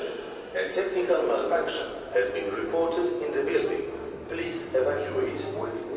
sudden alarm and building evacuation at Wroclaw bus terminal, back to normal after a few minutes, without notice
(Sony PCM D50)